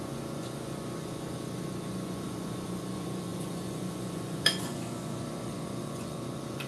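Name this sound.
fork on bowl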